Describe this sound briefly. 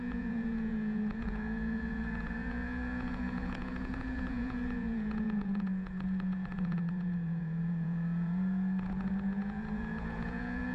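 Honda CBR600RR's inline-four engine under way, heard from on board, its revs rising and falling smoothly as the rider throttles through a series of bends.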